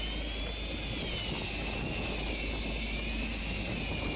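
Small motor whining steadily, its pitch slowly wavering as it winds, switching on abruptly just after the start, over a low steady rumble of the boat and wind.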